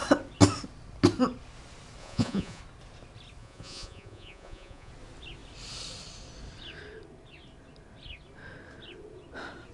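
A woman coughing: a fit of several harsh coughs in the first two or three seconds, then faint short bird chirps in the quiet that follows.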